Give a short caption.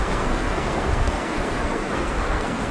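Steady outdoor rush of water and wind, with wind rumbling on the microphone.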